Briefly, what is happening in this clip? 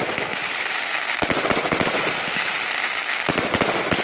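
Fireworks: a ground fountain hissing steadily under many sharp cracks and bangs from crackling stars and aerial bursts.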